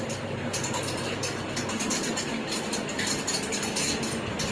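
Steady low mechanical hum from a small motor, with light rustling and clicks over it. The deepest part of the hum eases off about two seconds in.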